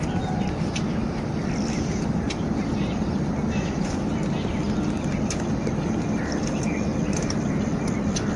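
Open wetland ambience: a steady low rumble with faint scattered clicks and a few faint, distant bird calls.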